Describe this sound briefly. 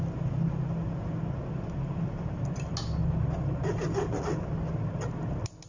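Flour being rubbed and shaken through a metal mesh sieve by hand.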